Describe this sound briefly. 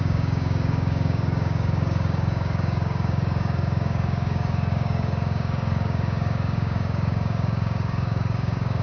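Riding lawn mower engine running steadily as the mower is driven slowly.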